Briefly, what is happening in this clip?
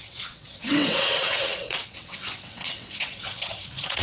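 Small scissors snipping and a mailing package crinkling and tearing as it is cut open, in scattered clicks and rustles.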